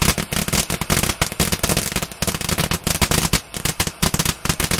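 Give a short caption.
Ground fireworks fountain set burning with a steady spraying hiss.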